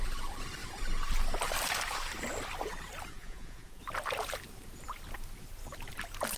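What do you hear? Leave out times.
Hooked largemouth bass splashing at the water's surface beside a kayak.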